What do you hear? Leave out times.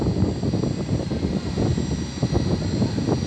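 CNC machining centre running inside its enclosure with coolant spraying on the workpiece and window: a loud, dense rushing noise full of fine irregular crackle, over several steady high whining tones.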